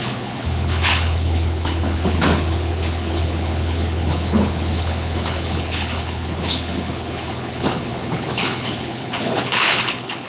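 Plastic crates knocking and clattering as they are stacked one on another on a hand truck, with the two loudest knocks near the end. A steady low hum runs under them and stops a couple of seconds before the end.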